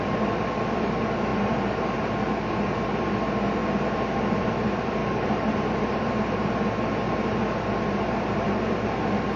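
Steady background hiss with a low hum and a faint thin tone, unchanging throughout, with no distinct events.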